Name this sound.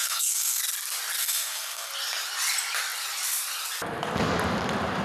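table tennis ball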